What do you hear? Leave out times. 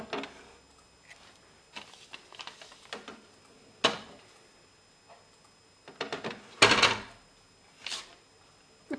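Scattered clicks, knocks and paper rustles as a cat steps about on loose sheets of paper at a printer and a hand moves the paper by the printer's tray. The events come irregularly.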